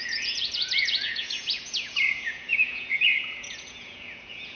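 Small birds chirping and twittering, many quick sweeping calls overlapping, busiest in the first three seconds and thinning out after that.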